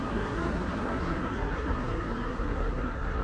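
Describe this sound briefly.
Steady road traffic: vehicles passing close by in a continuous low rumble.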